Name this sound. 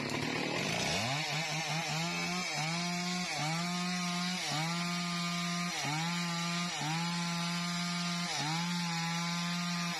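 chainsaw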